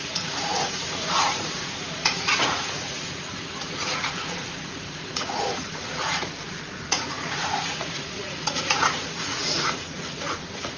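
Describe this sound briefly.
Slotted metal spatula stirring and scraping cauliflower, potato and chicken in masala around an aluminium pressure-cooker pot, the food sizzling as it fries. Irregular scrapes and knocks of metal on the pot over a steady sizzle.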